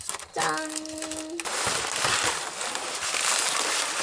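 Inflated foil balloons crinkling and rustling as they are handled and tied together with ribbon, with many small crackles. A brief held tone sounds about a second in.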